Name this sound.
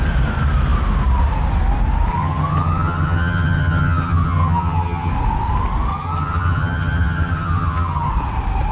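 siren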